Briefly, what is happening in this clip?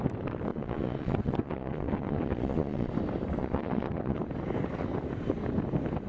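Boeing 777-300ER's GE90 jet engines running, a steady rushing noise with a faint higher whine rising and fading now and then, mixed with wind on the microphone.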